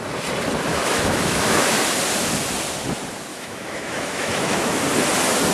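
Storm waves breaking on a sea wall and surging across a flooded promenade, with two long rushes of water. Gale-force wind buffets the microphone throughout.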